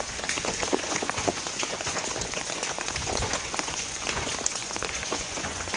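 Heavy rain pouring down on a stone-paved street, a steady hiss dotted with many individual drops ticking sharply.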